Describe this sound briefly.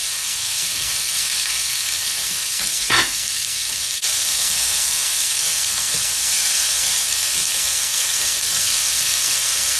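Sliced onions and bell peppers sizzling in vegetable oil on a hot Starfrit The Rock griddle, turned now and then with tongs, as a steady hiss.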